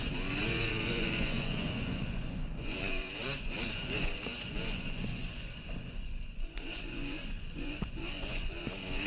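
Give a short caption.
KTM EXC 300 two-stroke enduro motorcycle engine being ridden hard. Its pitch rises and falls again and again as the rider opens the throttle, shifts and backs off for turns and jumps.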